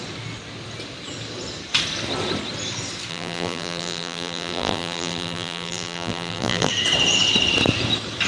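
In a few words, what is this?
outdoor ambience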